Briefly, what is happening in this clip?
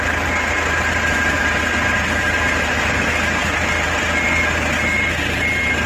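Reversing alarm on a boom truck beeping as the truck backs up, in runs of quick, evenly spaced high beeps. The steady low hum of engines running lies underneath.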